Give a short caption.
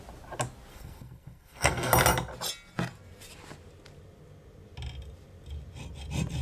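A hand hacksaw cuts through a steel shaft held in a bench vise, in steady back-and-forth strokes, removing a section from a model engine's built-up crankshaft.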